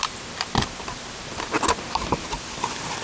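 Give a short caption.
Packs of trading cards being taken out of their box and stacked by hand: scattered light taps and clicks.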